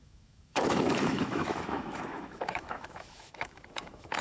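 A single shot from a Springfield M1903 bolt-action rifle in .30-06, echoing and dying away over about a second and a half. Near the end come several sharp metallic clicks and clacks as the bolt is worked.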